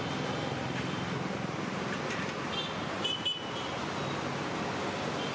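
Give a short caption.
Steady hiss of bondas deep-frying in a large iron kadai of oil, mixed with street traffic noise and a few brief horn toots.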